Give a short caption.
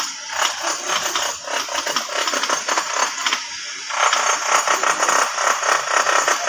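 Metal clicking and rattling as a steel crane rail is worked into its channel with hand tools.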